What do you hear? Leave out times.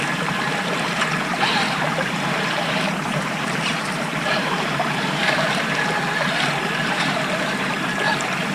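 Shallow creek water trickling steadily over rocks and sand.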